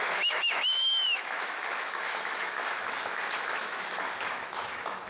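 Audience applauding and cheering after a dance number, with a whistle of two short notes and then a longer held one about half a second in; the applause fades toward the end.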